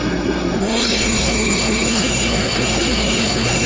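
Quadcopter's four brushless motors spinning up together about a second in, then running at a steady high-pitched whine. They are running at pretty even power, the sign that the motor sync problem is fixed.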